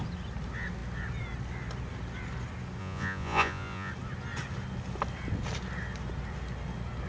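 Birds giving short, scattered calls over a low steady rumble, with one sharp click about halfway through.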